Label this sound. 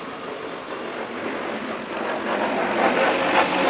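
vehicle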